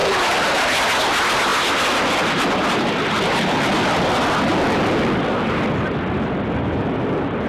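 Low-flying fighter jet passing close by: loud, continuous jet engine noise, with a tone falling in pitch just at the start as the jet goes past.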